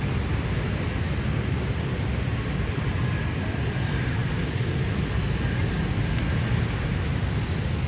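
Steady low-pitched noise of dense road traffic, with no single vehicle standing out.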